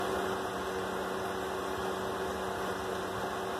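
Steady electrical hum over a constant hiss, with no change or distinct events.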